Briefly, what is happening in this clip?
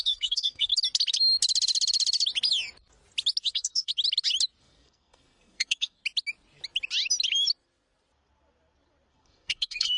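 European goldfinch singing: long phrases of rapid twittering and trills broken by short pauses, with an occasional drawn-out nasal note held on one pitch.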